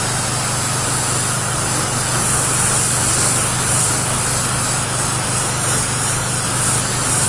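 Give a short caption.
Hobby airbrush spraying a coat of Mirror in a Can chrome mirror paint: a steady hiss of air, with the small airbrush compressor's motor humming underneath.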